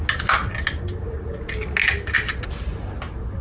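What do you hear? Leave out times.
A few light clicks and taps of small objects being handled.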